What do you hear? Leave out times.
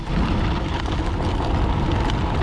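Steady wind rush on the camera microphone with tyre rumble as a full-suspension e-bike rides along a rutted dirt track.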